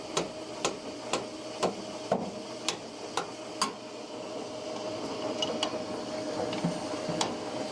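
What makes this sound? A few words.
wrench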